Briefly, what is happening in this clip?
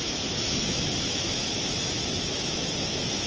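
Ocean surf breaking and washing up a sandy beach: a steady, even rush of waves with no single crash standing out.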